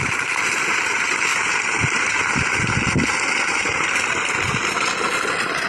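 Water from a solar borewell pump gushing out of a hose and splashing onto dirt, a steady hiss that shows the pump is delivering a full flow. A few low thumps break in, the loudest about three seconds in.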